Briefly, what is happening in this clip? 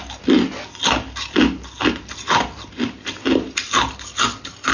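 A person chewing ice cubes close to the microphone: a dense run of sharp crunches and crackles.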